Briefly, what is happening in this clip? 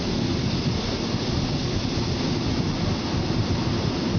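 Passenger train running along the track, heard through an open carriage window as a steady rush of wheel and wind noise.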